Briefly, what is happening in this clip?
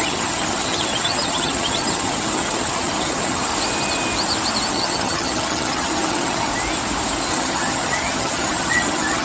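Outdoor ambience dominated by a steady, high-pitched insect chorus trilling without a break, with a few faint short chirps here and there.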